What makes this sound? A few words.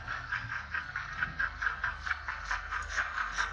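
model locomotive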